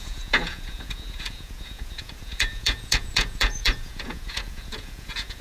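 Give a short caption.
Runs of quick, sharp metallic taps on aluminium roofing sheet: a few short runs.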